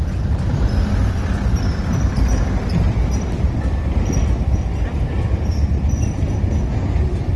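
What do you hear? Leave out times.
Street sound with a vehicle on cobblestones.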